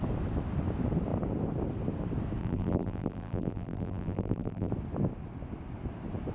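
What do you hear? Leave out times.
Wind buffeting the microphone in uneven gusts, over the continuous rush of surf breaking on a rocky shore.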